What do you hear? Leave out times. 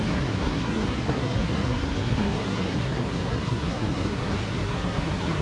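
River rapids: white water rushing steadily over a low rock ledge and churning between rocks, a deep, even rush.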